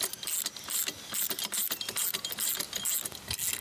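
Ratcheting socket wrench clicking in quick, irregular strokes while the nylon lock nuts on a wheelie guard clamp bar are tightened, with metal tools clinking against each other.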